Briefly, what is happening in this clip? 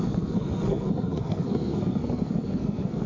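Steady wind rushing over an action camera's microphone on a moving bicycle: a constant low rumble with no breaks.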